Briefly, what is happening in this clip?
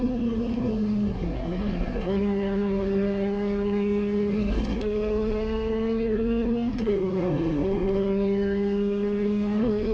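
MG Metro Cup race car's four-cylinder engine at racing revs, heard from inside the cabin.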